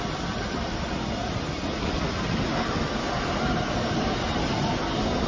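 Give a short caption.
Steady rumble of a running vehicle.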